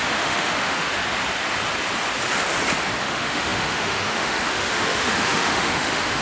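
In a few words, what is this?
ocean waves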